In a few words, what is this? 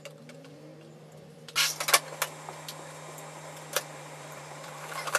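furniture assembly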